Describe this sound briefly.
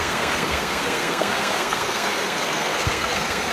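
Shallow mountain stream flowing over rocks: a steady rushing of water that holds even throughout.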